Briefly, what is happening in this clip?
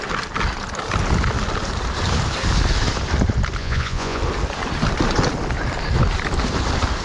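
Mountain bike descending a dirt trail covered in dry leaves: heavy wind rumble on the microphone over tyre noise, with frequent small clicks and rattles from the bike as it rolls over the rough ground.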